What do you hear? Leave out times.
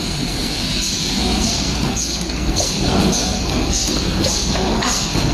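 Automatic cartoning machine running: a steady mechanical clatter and hum.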